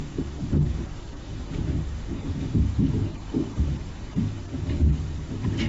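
Dull, irregular low thumps, about two a second, over a low rumble. A brief faint scratch sounds near the end.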